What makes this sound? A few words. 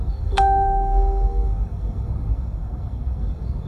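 chime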